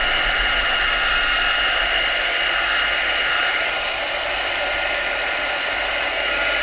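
Heat gun blowing steadily: a constant airy hiss with a thin high whine from its fan motor, drying wet paint on paper.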